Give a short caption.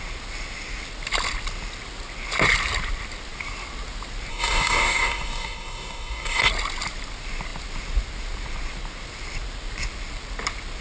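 Water slapping and sloshing against a plastic fishing kayak's hull under a steady low wind rumble on the microphone.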